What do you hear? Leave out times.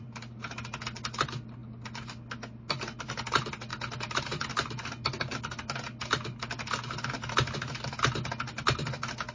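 Fast continuous typing on an F77 Model F keyboard: a rapid stream of buckling-spring key presses, broken by a few brief pauses.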